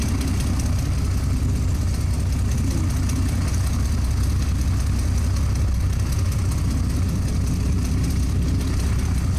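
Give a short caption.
Fokker D.VII biplane's piston aero engine running steadily at low power on the ground.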